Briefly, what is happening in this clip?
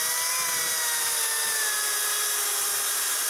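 Ryobi 40-volt brushless battery chainsaw cutting through a small spruce trunk.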